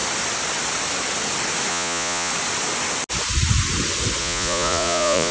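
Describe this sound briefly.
A waterfall rushing steadily.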